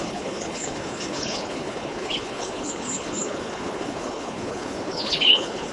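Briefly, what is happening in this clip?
Forest birds calling.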